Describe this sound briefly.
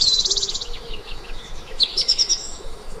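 Several songbirds chirping and singing, with overlapping short calls, quick trills and rapid note series. A fainter low wavering sound runs underneath.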